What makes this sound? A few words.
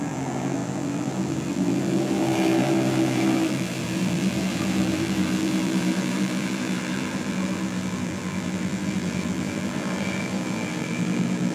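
engine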